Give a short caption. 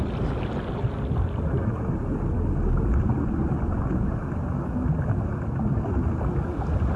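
Steady low underwater rumble, heaviest in the bass, with no distinct tones or knocks.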